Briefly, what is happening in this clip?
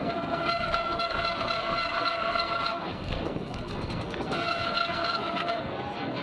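Mountain bike disc brakes squealing in three stretches, a steady high-pitched tone with overtones that stops and starts as the brakes are applied and let off, over constant wind rush on the microphone.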